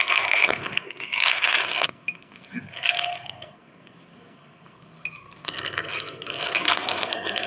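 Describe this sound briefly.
Plastic wrappers of Cookania WayFar wafer packets crinkling in the hands as they are pulled from their cardboard box, in several bursts of crackling.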